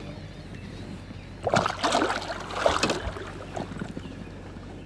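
Water splashing for about a second and a half, about two seconds in, as a hooked flathead catfish thrashes and is lifted out of the river into the boat.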